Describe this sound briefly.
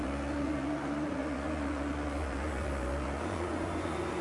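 Diesel engine of a loaded off-road dump truck running hard as it hauls dirt. Its pitch holds steady.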